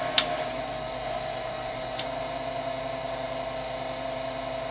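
Shuttle small-form-factor PC running just after switching on, its fans and power supply giving a steady hum with a faint whine. Two faint clicks come about half a second and two seconds in.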